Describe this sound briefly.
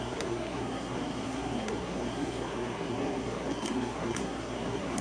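A few faint, sharp metal clicks from a hook pick lifting and setting the pin tumblers of a seven-pin Lockwood door lock cylinder under light tension, over a steady background hum.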